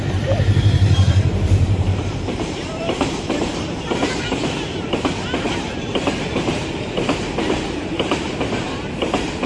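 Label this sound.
freight train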